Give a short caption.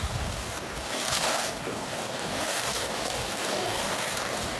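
Rushing river water.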